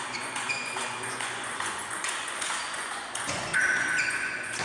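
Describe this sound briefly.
Table tennis rally: the ball clicking off the bats and bouncing on the table in quick, quickly repeating ticks.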